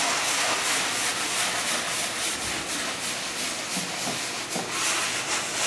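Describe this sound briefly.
Cheesecloth and a sponge rubbed and dabbed over a wall to blend wet glaze. A quick run of scrubbing strokes comes first.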